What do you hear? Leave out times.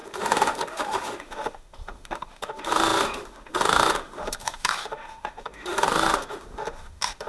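Electric domestic sewing machine stitching a straight seam through layered canvas fabric and a zipper tape. It runs in several short spurts with brief pauses between them as the fabric is guided.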